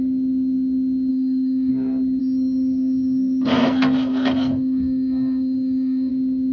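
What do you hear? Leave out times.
Epson inkjet printer printing a page: brief whirring of the paper feed.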